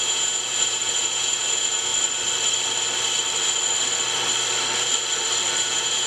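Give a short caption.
Hendey metal lathe turning a stainless steel tube, taking a light skim cut on the outside diameter, with a steady high whine from the cut.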